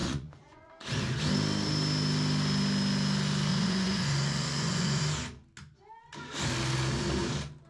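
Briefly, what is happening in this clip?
Power drill drilling out a stripped handle screw on an old three-handle tub/shower valve. It starts in short on-off bursts.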